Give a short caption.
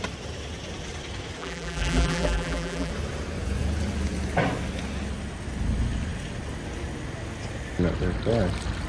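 Street ambience.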